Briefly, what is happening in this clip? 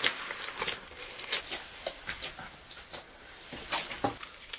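Hands kneading bread dough in an aluminium pot.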